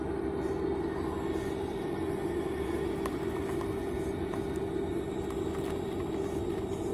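Radio-controlled scale excavator's motor running with a steady drone while the boom and bucket work through brush, with a few faint clicks.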